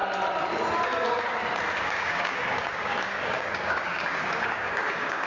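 A small crowd applauding, a steady patter of many hands clapping.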